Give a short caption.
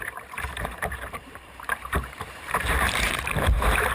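Whitewater rushing and splashing around a kayak's bow as it runs rapids, heard close up from a camera on the deck.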